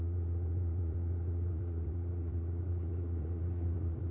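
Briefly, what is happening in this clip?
A 2008 service bus's diesel engine and drivetrain running under way, heard from on board.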